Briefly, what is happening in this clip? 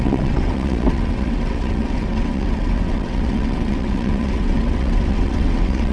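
Car engine running steadily, heard from inside the cabin.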